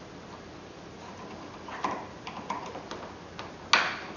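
Flat-blade screwdriver prying the latch handle off a 2003 Volkswagen Passat's front grille: small scattered clicks, then two loud sharp snaps near the end as one side and then the other side of the handle pops free.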